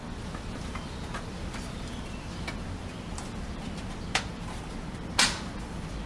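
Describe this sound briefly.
Hands handling a bicycle tyre, wheel rim and cardboard packaging: a few scattered knocks, scrapes and rustles.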